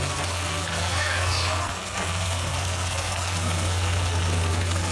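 Thick, reduced fish-curry gravy bubbling steadily in a pot on a gas burner, a continuous wet simmering noise, over a steady low hum.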